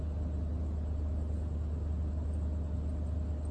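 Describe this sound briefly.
A steady low rumble that does not change, with a few faint clicks over it.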